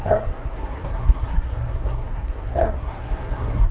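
A dog barking twice, single short barks about two and a half seconds apart, over a low steady rumble.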